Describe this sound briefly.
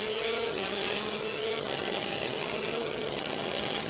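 TM K9C 125cc two-stroke shifter kart engine at racing speed, its revs climbing and dropping again and again as the kart is driven hard through the corners and shifted through its six-speed gearbox.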